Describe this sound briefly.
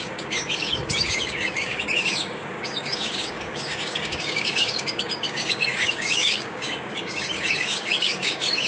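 Lovebirds in an aviary chattering: dense, unbroken high-pitched chirping and twittering.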